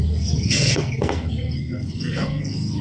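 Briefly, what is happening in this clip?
A few sharp clicks and knocks from an empty glass jar being handled.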